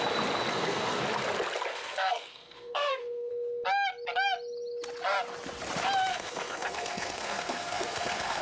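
A shallow stream running over stones, broken off for a few seconds while domestic waterfowl give about six short calls, then the stream running again.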